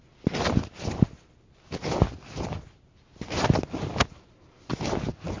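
Martial-arts uniform fabric swishing and snapping as a high block and then a high punch are thrown, four times about a second and a half apart, each repetition making two quick swishes.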